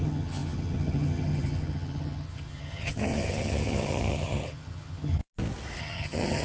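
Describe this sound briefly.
Caracal growling and hissing.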